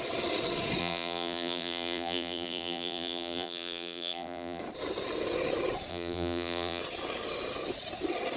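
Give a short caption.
Band saw running and cutting a curve through a wooden board, the blade rasping steadily through the wood. The sound drops away and comes back abruptly several times.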